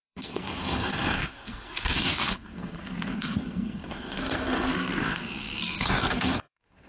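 Mountain bike on a dry dirt trail landing a jump, with a sharp loud thud and rattle about five and a half seconds in. Before that there is a loud burst of rough noise about one and a half seconds in. The sound cuts off suddenly just after the landing.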